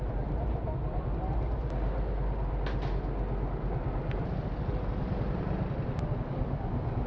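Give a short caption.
Motorcycle engine idling steadily.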